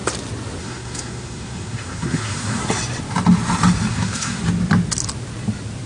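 Bearded dragon biting and chewing a fuzzy mouse: scattered sharp clicks, with a quick run of clicks and soft thuds about halfway through.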